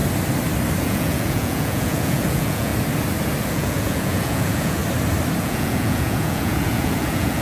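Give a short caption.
Steady roar of a river waterfall pouring over a rock ledge into whitewater rapids, heard close up.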